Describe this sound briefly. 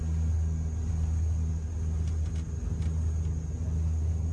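Turboprop airliner's engines and propellers at take-off power, heard inside the cockpit as a loud, steady, deep drone with a thin high whine, through the take-off roll and lift-off.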